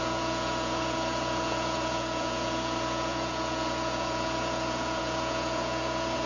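Bee vacuum motor running steadily, a constant drone with a steady whine, its hose nozzle drawing honeybees off the comb at deliberately gentle suction.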